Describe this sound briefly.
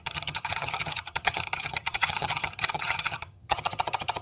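A 60% mechanical keyboard with Kailh Box Brown switches in a wooden case being typed on. A few scattered key clicks come first.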